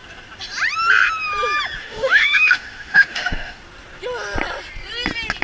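Roller coaster riders yelling and screaming in long cries that rise and fall, over steady rushing wind noise and a few sharp clicks from the ride. Just before the end the sound cuts off and a loud deep boom begins.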